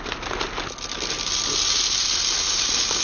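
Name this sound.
pouring pet food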